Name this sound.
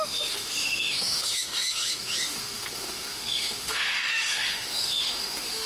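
cockatoo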